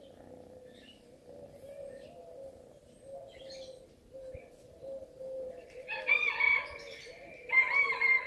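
Two drawn-out kitten mews, each about a second long and a second and a half apart, over a continuous low wavering tone.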